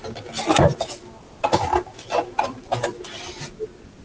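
Corrugated plastic board being handled and folded: one sharp tap about a second in, then a string of fainter clicks and rustles as the sheet is moved.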